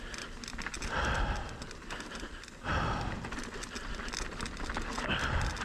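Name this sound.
breathing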